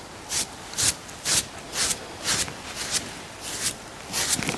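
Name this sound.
horse brush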